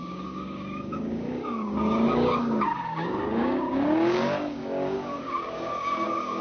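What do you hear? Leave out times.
Car doing donuts: its engine revs up and down over and over while the tyres squeal in long stretches.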